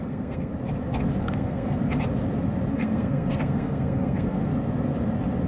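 Fine-nibbed Hong Dian fountain pen writing on paper: faint, light scratching of the nib as the letters are formed, over a steady low hum.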